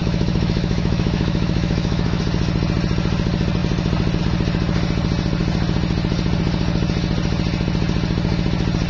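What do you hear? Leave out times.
Belt-driven table circular saw with its drive engine running at a steady hum.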